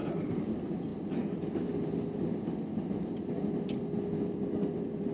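Cabin noise of an IndiGo Airbus A320 rolling on the runway after landing: a steady engine and rolling hum with a faint held tone, and a few light clicks and rattles, one clearer about three and a half seconds in.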